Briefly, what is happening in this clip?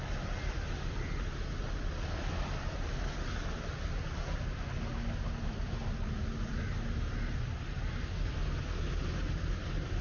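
Small sea waves washing and breaking over the rocks of a rocky seawall revetment, with a steady low rumble of wind on the microphone.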